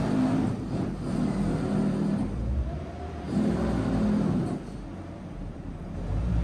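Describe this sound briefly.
Wheel loader's diesel engine running and revving in several surges as it spreads cubicle bedding from a bedding-spreader bucket.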